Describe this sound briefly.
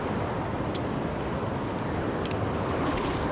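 Steady rush of a shallow river riffle flowing over rocks close to the microphone, with a few faint clicks.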